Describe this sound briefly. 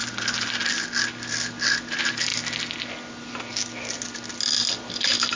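Copper BBs trickling through a small funnel into a tennis ball: a dense, irregular patter of tiny metallic clicks that comes and goes in spells, over a faint steady hum.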